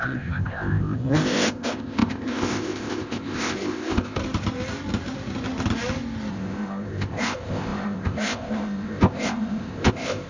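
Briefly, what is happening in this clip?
A car engine revved up and held on a two-step launch limiter.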